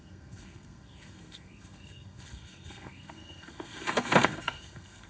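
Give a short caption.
Birds chirping in short curving calls.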